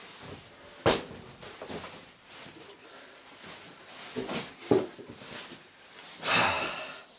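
Handling noises from an aluminium Mac Pro tower case being gripped and shifted by hand: a sharp knock about half a second in, another knock about four and a half seconds in, and a rustling scrape near the end.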